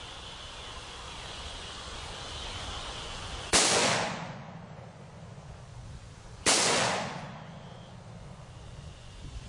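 Two rifle shots from a Bushmaster AR-15, about three seconds apart, each a sharp crack with a tail of about a second that dies away.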